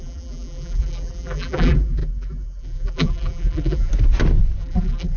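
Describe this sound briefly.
Night insects calling in a steady pulsing chirp.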